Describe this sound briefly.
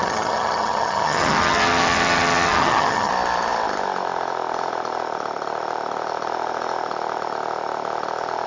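Tartan 22 cc model engine, converted to spark ignition, running with its propeller on a test stand.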